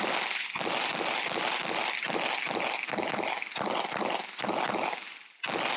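A Glock 17 Gen 4 9mm pistol firing a fast string of shots, about three a second, with a short break near the end before one last shot.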